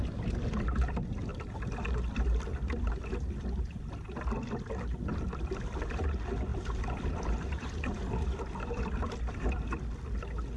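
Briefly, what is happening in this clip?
Wind buffeting the microphone over water sloshing and splashing against the hull of a small outrigger canoe on choppy sea, steady throughout.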